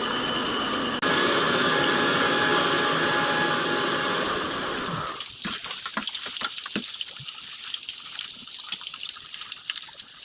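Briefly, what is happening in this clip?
Potato pieces frying in hot oil in a kadai.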